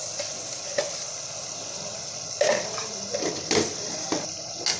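Onion-tomato spice masala sizzling and bubbling in oil in an aluminium pot as it is fried down until the oil separates, with several sharp clicks in the second half.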